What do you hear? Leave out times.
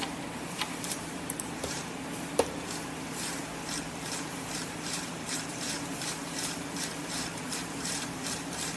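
A steady low hum of room or equipment noise.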